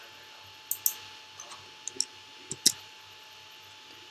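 Scattered faint clicks of computer keyboard keystrokes, about eight separate key presses spaced irregularly.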